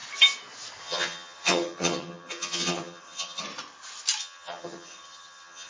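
Steel pipe fittings and a brass drain valve clinking and knocking as they are handled and screwed together at the boiler, in scattered, irregular clicks.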